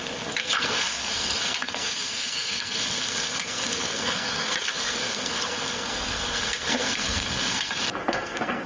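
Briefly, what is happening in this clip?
Freshly added chopped tomatoes sizzling in butter and oil in a large metal pot, stirred with a metal ladle that scrapes and clicks against the pot.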